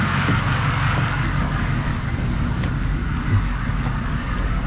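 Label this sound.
diesel truck engine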